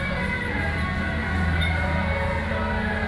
temple fair, “Din Tao”ßLeader of the parade